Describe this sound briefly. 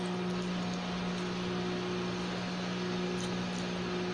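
Steady low electrical hum over quiet room tone, with a few faint clicks.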